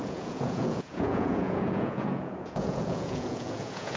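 Heavy rain pouring down in a thunderstorm, with thunder rumbling through it.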